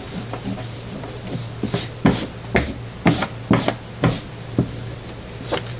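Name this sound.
eraser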